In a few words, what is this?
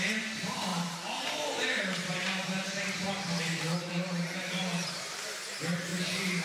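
announcer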